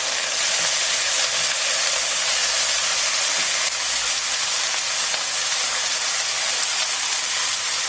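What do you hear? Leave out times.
Instant noodles and vegetables stir-frying in oil in a pan, a steady sizzle with a few light knocks of a wooden spatula.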